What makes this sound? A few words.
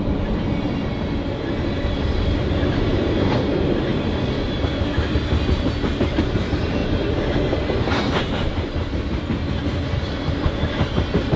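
freight train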